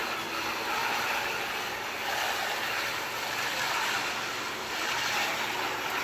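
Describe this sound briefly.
Bull float's blade sliding back and forth over freshly poured wet concrete.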